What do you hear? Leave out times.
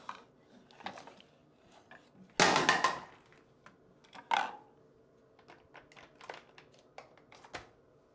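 Toiletries and other small objects knocked and set down on a bathroom counter: a few separate sharp knocks and clatters.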